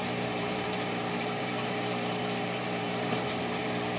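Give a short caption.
Aquarium air pump humming steadily.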